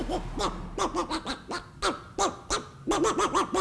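A man's voice imitating an animal call: a rapid series of short hoot-like calls, each rising and falling in pitch, about four a second, with a brief break about three seconds in.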